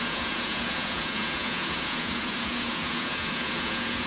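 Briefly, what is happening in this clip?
Bosch PFS 3000-2 paint spray system running steadily while spraying wall paint: the base unit's turbine blower pushes air down the hose to the gun, giving a steady rushing hiss with a few faint held tones.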